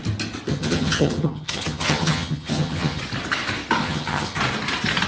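Fast, irregular clatter of a dog's paws and claws and a person's footsteps on hardwood stairs and floor as they hurry down.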